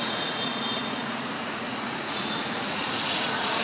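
Steady hum of street traffic, swelling slightly near the end.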